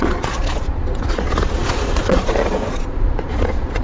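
Paper manuals and a cardboard box being handled: rustling and scraping with scattered light taps as the box flaps are opened, over a steady low hum.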